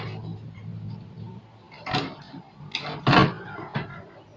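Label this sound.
handling noise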